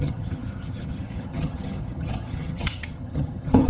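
Fabric shears snipping through draping fabric on a dress form, a few separate cuts at uneven intervals, followed by a louder thump near the end.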